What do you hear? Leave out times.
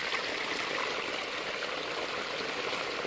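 A stream feeding the lake, its water running in a steady, even rush.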